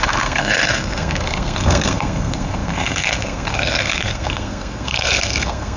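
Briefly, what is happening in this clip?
Crispy seaweed roll snack being bitten and chewed close to the microphone.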